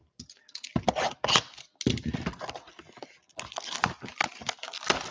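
Plastic shrink-wrap being torn and crinkled off a sealed trading card box: a dense run of crackles and short rips that starts about half a second in.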